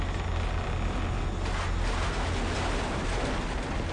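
Loud, steady, dense rumbling noise with a heavy deep low end from a horror film's soundtrack.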